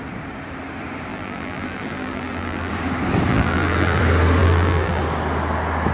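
A road vehicle passing on the bridge road, its tyre and engine noise swelling to a peak about three and a half to four and a half seconds in, then easing off.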